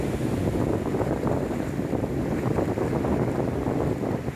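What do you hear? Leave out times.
Wind blowing across the microphone as a steady low rumble, over the wash of surf breaking in the shallows.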